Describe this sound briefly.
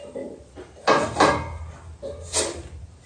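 Irregular handling knocks and clatters, four or five separate bursts.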